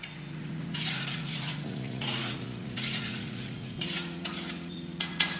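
A slotted metal spatula stirs and scrapes rice cooking in ghee in a copper pan, with a light sizzle. Near the end come several quick clinks of the spatula against the pan.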